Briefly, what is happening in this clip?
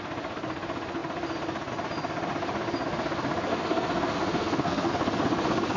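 15-inch-gauge steam locomotive hauling a train of coaches past at close range, with its exhaust and the wheels on the rails.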